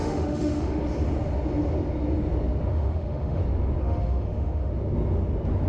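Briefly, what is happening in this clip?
Singapore MRT train running, heard from inside the passenger car: a steady hum and rumble of wheels and motors.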